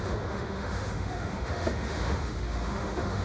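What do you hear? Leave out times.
Freight train boxcars rolling past close by: the steady noise of steel wheels running on the rails, with a couple of sharper clicks.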